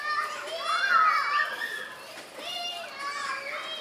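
Children's high-pitched voices calling out as they play, rising and falling in pitch, loudest about a second in.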